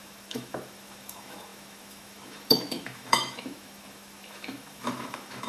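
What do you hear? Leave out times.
Metal cutlery clinking and scraping against a dish: a handful of sharp clinks with a short metallic ring.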